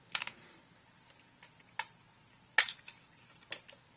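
Hard plastic parts of a Transformers Earthrise Astrotrain's tinderbox accessory clicking and snapping as they are pried off: a handful of short, sharp clicks, the loudest a snap nearly three seconds in.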